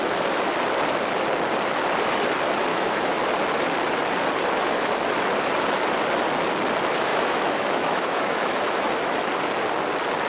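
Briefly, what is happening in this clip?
Steady rush of airflow and propeller noise on a camera riding atop a twin-motor MFD Crosswind Nimbus Pro RC plane in flight.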